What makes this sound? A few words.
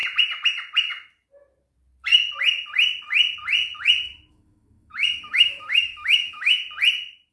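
cockatiel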